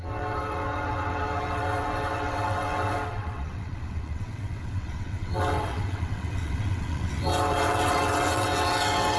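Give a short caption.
Norfolk Southern freight locomotive's air horn sounding the grade-crossing signal, long, long, short, long.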